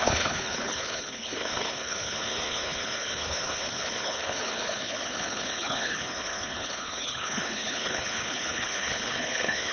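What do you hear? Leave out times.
Cordless drill running steadily under load as a long bit bores a bolt hole through a wooden beam.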